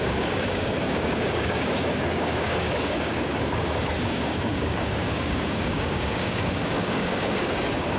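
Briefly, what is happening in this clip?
Freight cars rolling past at close range, a steady loud rumble of steel wheels on rail with faint wheel squeal at times.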